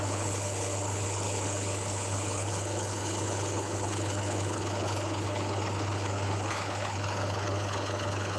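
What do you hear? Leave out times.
Milling machine spindle running while a drill bores through a steel clamp for an M8 tapped hole: a steady motor hum throughout, with several stretches of higher-pitched cutting noise as the bit works into the metal.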